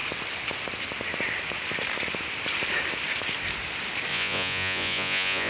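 Rustling and crackling from a handheld camera being carried along: many small irregular crackles over a steady hiss.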